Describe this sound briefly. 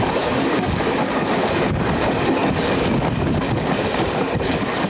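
Steady rumble and rattle of a moving passenger train heard from inside a coach by an open window or door, with wheels clicking over the rails.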